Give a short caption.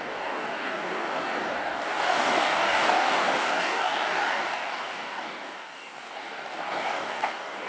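Small waves washing up on a sandy beach.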